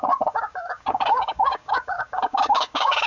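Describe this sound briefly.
White-breasted waterhen calling.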